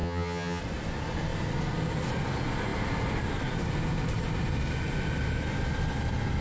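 A MAN Lions City NL323 diesel city bus driving, heard from on board: a steady low engine and drive noise that grows slightly louder over the last few seconds.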